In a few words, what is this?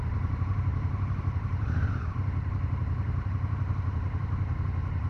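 motorcycle engine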